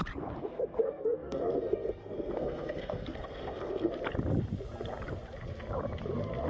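A child jumping into the sea with a splash, then the camera goes under the surface and the sound turns muffled, with gurgling and bubbling of seawater around the microphone.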